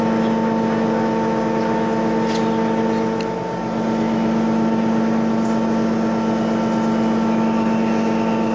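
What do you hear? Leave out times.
Steady machinery hum of the ferry MV Armorique, a drone of several constant tones with a few faint clicks.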